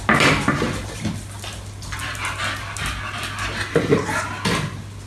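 A sharp plastic clack about half a second in as a PVC pipe scent station is set down on a tile floor, then a Staffordshire bull terrier sniffing in short rapid bursts at the pipes while searching for the target odour.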